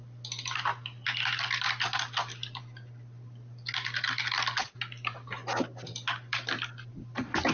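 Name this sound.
keyboard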